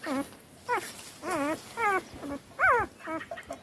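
Very young puppy crying: a string of short, wavering, high-pitched whimpers, about two a second. The loudest cry comes near the end and falls in pitch.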